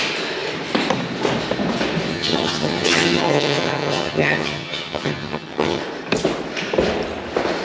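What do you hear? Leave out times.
Footsteps and scuffs on stairs and a hard corridor floor, with scattered knocks and thumps as a group moves through an empty building.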